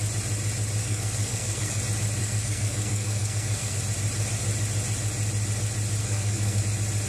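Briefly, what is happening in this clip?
A Chevrolet 305 V8 idling steadily, heard close up from under the open hood.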